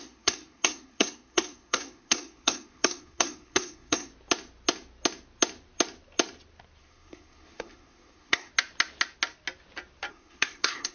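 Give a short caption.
Hammer tapping a hand chisel into a copper grater plate, each blow raising one tooth of a handmade grater.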